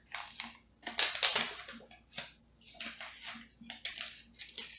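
Sticker label paper rustling and crinkling as the sheets are handled and stickers worked off their backing, in a string of short irregular bursts, the loudest about a second in.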